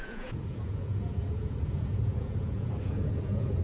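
Steady low rumble of an electric city tram running, heard from inside the passenger cabin. It starts about half a second in, after a brief moment of street sound.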